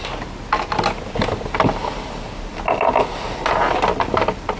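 Irregular light clicks and taps of small plastic toys being handled: a doll and pet figures moved and set down on a plastic playset, with the busiest, loudest cluster about three seconds in.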